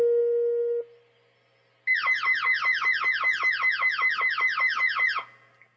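Fire department radio dispatch alert tones. A steady tone cuts off about half a second in. After a short gap comes a rapid repeating falling chirp, about five a second, lasting roughly three and a half seconds.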